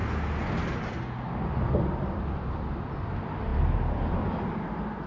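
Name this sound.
bicycle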